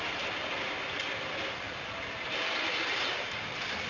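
Box truck's diesel engine running as it rolls off the road onto the rough verge: a loud, steady rumbling noise, briefly louder about two and a half seconds in.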